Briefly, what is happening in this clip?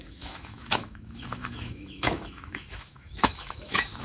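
A long steel digging bar striking into soil and the fibrous base of a banana plant, digging out the banana corm.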